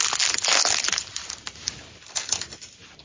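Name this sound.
plastic packaging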